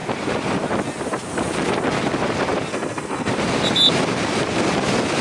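Wind buffeting the camera microphone, a loud steady rumbling noise, with a short high-pitched whistle about three and a half seconds in.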